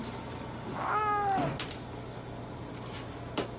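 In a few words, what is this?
cat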